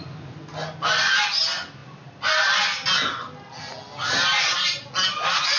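Domestic geese honking loudly, about four harsh calls in a row.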